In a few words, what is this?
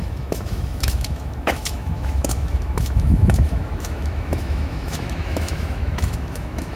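footsteps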